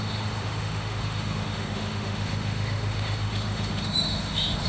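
Steady low mechanical drone in the background, with scattered high bird chirps that grow busier near the end and a single thump just before it ends.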